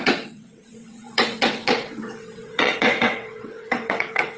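Wooden mallet tapping a wood-carving chisel into a hardwood relief panel: short sharp knocks, a brief pause early on, then quicker strikes settling into about three taps a second in the second half.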